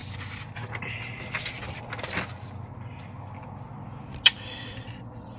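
Low steady room hum with faint rustling and one sharp click about four and a half seconds in: handling noise from a phone being moved over sheets of paper notes.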